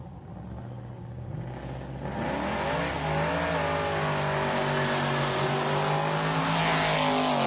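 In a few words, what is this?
car engine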